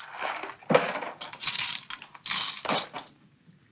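A few sudden metallic clinks and rattles from a hand tool being worked into a sofa, about a second in and again twice between two and three seconds in.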